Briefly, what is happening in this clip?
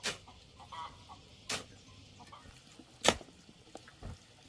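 A steel hoe dragging and chopping through a dry sand-and-cement mix on the ground. The first few strokes are longer scrapes.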